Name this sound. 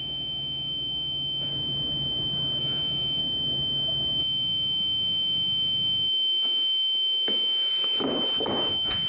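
tone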